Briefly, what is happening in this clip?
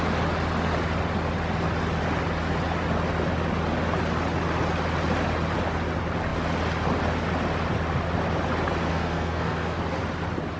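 Sailboat under way in choppy water: wind and water rushing past the hull, with wind buffeting the microphone, over a steady low hum from the boat's engine.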